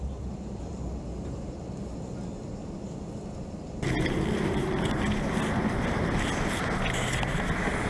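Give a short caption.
Low, steady vehicle rumble.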